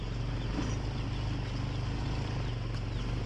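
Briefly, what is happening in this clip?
ATV engine running steadily at low speed as the quad rolls along a dirt track.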